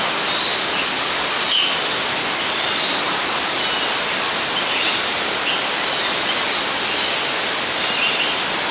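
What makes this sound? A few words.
bird ambience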